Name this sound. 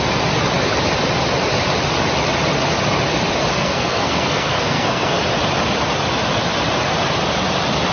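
stream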